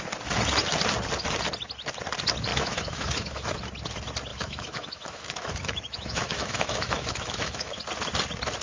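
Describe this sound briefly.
Dozens of European goldfinches fluttering in a crowded crate, wings beating in irregular flurries, with a few brief high chirps.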